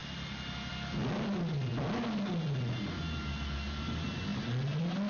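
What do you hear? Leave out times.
Yamaha MT-09's three-cylinder engine.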